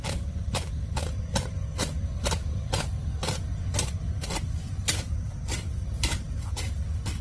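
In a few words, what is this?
knocking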